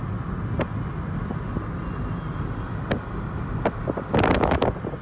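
Car driving, heard from inside the cabin: a steady low rumble of engine and road noise. A few faint clicks come through, and a short louder burst of noise comes about four and a half seconds in.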